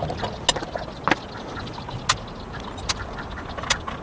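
Socket wrench working the knife-clamp bolts on a Makita 2012NB planer's cutter head, loosening them to free the knife: about five sharp metallic clicks spread over a few seconds.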